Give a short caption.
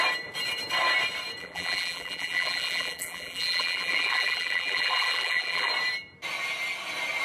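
Lathe machining a cast iron truck brake drum, the cutting tool screeching against the spinning iron.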